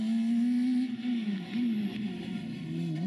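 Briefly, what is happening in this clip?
Fiat Punto Super 1600 rally car's naturally aspirated 1.6-litre four-cylinder engine driven hard at high revs. Its note holds high.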